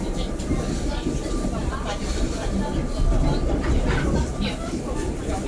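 Inside the carriage of a PKP EN57 electric multiple unit running along the track: steady low rumble and rattling of the coach, swelling a little about halfway through.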